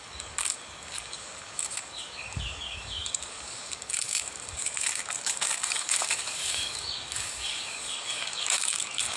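Irregular scraping and crackling handling noises, with sharper rasps about four and a half and eight and a half seconds in. Faint rows of short chirps, likely a small bird, come through twice.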